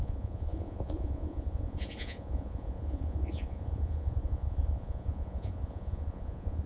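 Outdoor ambience with a steady low rumble and birds calling: wavering low calls recur, with a brief chirp about three and a half seconds in. A short burst of rapid clicks comes about two seconds in.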